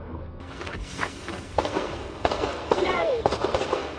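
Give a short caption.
A large devil's toothpaste reaction: concentrated hydrogen peroxide decomposing on potassium iodide, with foam and hot gas erupting in a rushing, crackling noise that surges in waves.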